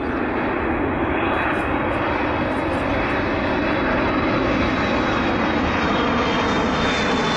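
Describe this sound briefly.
Jet engines of a China Southern Airbus A330 on final approach passing low overhead. The rush of engine noise grows louder.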